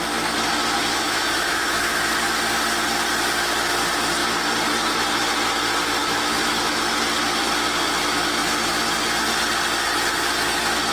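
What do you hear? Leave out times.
Harbor Freight 1x30 belt sander running steadily while the steel broadhead on an arrow is held against the moving belt, grinding the edge until a burr forms.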